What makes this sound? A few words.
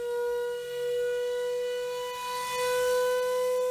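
washing machine motor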